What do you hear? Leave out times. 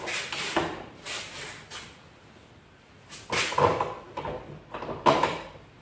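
Hands fitting a clear plastic scooter windscreen and its mounting nuts and bolts: a scatter of short, light knocks and rustles.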